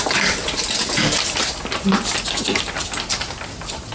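Foil drink pouches being handled, giving scattered light crinkles and small plastic clicks.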